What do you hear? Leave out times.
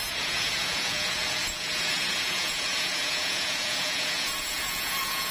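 Sawmill band saw running steadily as a log is fed through it, a continuous whine and hiss of blade in wood. The high hiss brightens in three long stretches.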